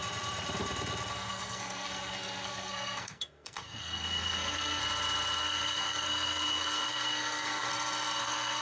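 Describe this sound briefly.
Harbor Freight mini milling machine running, its spindle motor whining with several steady tones while a quarter-inch carbide end mill cuts a flat spot into a pen.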